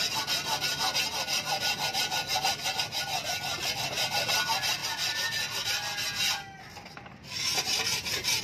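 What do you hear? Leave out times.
Hand sharpening stone scraped in quick back-and-forth strokes along the steel edge of a shovel blade, a steady rasping grind.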